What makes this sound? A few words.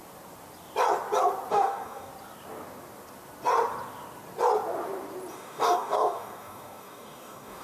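dog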